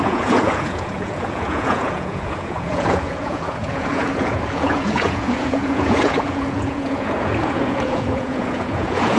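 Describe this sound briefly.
Small lake waves lapping and splashing at the shoreline, with short sharp clicks. Mosquitoes buzz past the microphone now and then as faint wavering whines that come and go.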